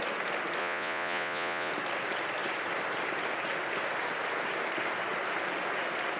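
Large crowd applauding steadily, many hands clapping at once.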